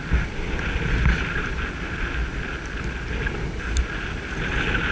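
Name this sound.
skis on snow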